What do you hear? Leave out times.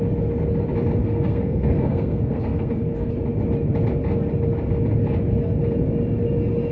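Kaohsiung light rail tram running, heard from inside the car: a steady rumble of wheels on rail with a constant motor whine.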